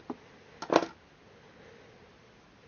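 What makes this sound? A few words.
handling noise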